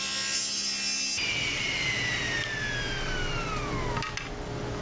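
Table saw ripping a thin strip of walnut, running steadily. About one and a half seconds in, the cutting sound stops abruptly, and the blade winds down with a steadily falling whine. Two sharp clicks come near the end.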